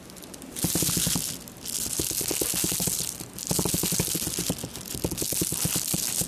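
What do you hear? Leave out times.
Spiky rubber massage ball rolled and pressed over plastic bubble wrap, crinkling the plastic in repeated strokes with brief pauses between them.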